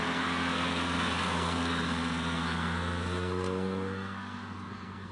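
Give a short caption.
A modified Volkswagen Golf's engine and exhaust running under load, its pitch slowly rising.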